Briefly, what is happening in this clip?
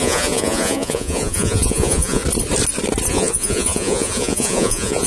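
Steel spoon scraping and knocking against the side of a metal pot while stirring thick gram-flour and sugar-syrup batter.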